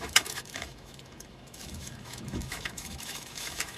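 Cake container and eating utensil being handled: a few sharp clicks and taps in the first second, then faint handling sounds.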